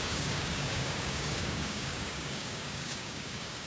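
Rain falling steadily under a low rumble of thunder, gradually fading out.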